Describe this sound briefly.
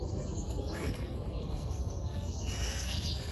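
Songbirds singing, many short overlapping calls and trills, over a steady low rumble.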